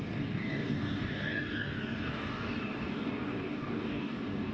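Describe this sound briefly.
Boeing 747 jet engines running with a loud, steady roar.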